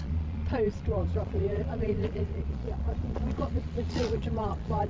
Larkhill, Durrington, UK - 026 Archaeologists discussing solsticial alignments
Salisbury, UK, 26 January 2017, 11:42